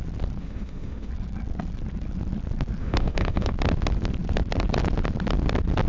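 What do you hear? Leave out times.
Steady low rumble of wind on the microphone of a bicycle on the move.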